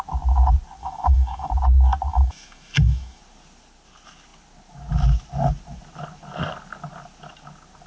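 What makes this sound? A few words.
axe chop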